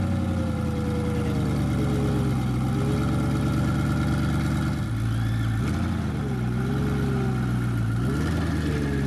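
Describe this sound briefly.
Koenigsegg Regera's twin-turbo V8 running just after start-up.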